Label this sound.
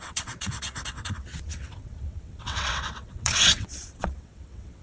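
marker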